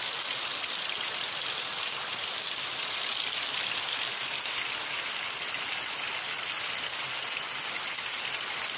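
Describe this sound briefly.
Small waterfall splashing over rocks into a rocky forest stream: a steady hiss of running water.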